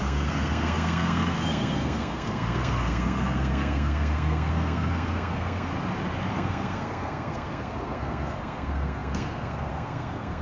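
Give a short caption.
Fire-rescue truck siren wailing.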